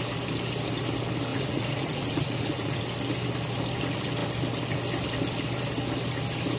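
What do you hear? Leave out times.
Consul 16 kg top-load washing machine filling, water rushing steadily into the tub.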